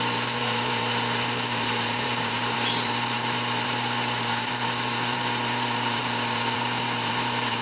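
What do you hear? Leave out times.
Steady electric buzz of a postwar Lionel 3656 stockyard's vibrator mechanism, shaking the toy cattle along the pens and into the cattle car.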